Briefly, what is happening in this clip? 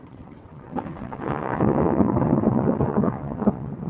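Thunder over steady rain: rain hiss.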